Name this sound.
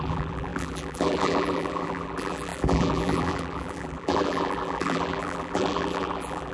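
tennis ball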